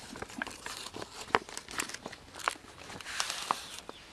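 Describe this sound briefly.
Large fresh leaves rustling and crackling as they are folded and pressed tightly around a whole raw chicken.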